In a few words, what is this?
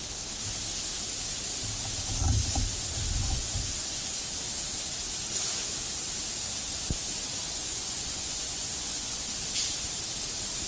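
camera hiss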